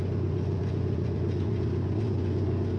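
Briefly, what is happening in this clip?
Old tractor engine running steadily, driving a sprayer pump at low pressure with the relief valve backed out.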